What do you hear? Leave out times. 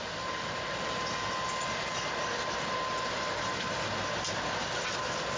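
Aurizon diesel-electric freight locomotives running along the track, with engine noise and a steady high whine.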